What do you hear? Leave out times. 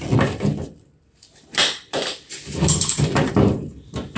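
Receptacle mounting screw being turned by hand with a screwdriver into a plastic electrical box, creaking and squeaking in bursts with a few clicks.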